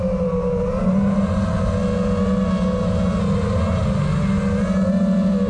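Five-inch FPV freestyle quadcopter's brushless motors (PyroDrone Hyperlite 2207, 2522 KV) spinning three-blade props, heard from the onboard camera: a steady buzzing whine that rises and falls a little in pitch with the throttle and dips briefly near the end, over a rush of air.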